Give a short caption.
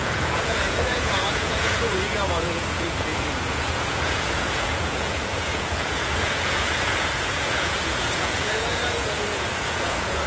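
Heavy rain pouring down steadily onto a flooded street, with cars driving slowly through the standing water.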